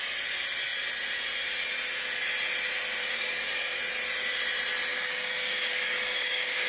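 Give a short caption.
Sound-equipped HO scale model SD40-2 diesel locomotives pulling under load, their small speakers playing a steady, hissy diesel drone with a high turbocharger whine.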